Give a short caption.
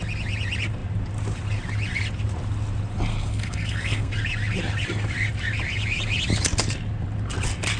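Fishing reel whirring and clicking in repeated bursts while a hooked striped bass is fought on a bent rod.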